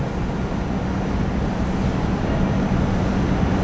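Steady low background rumble with a faint steady hum.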